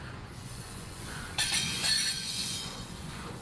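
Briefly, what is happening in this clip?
Passing train: a steady rumble of cars rolling on the rails.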